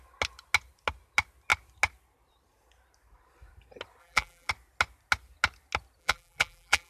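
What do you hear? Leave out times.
Batoning.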